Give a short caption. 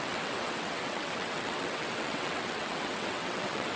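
Steady, even rushing of water splashing into a concrete fish pond.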